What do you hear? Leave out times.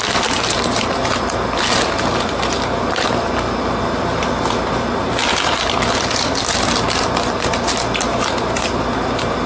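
Crinkling and rustling of a food wrapper or packet being handled close to the microphone, in several short bursts, over a steady background hum.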